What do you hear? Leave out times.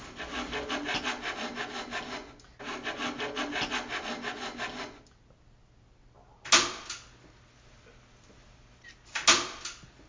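Woodworking shop sounds.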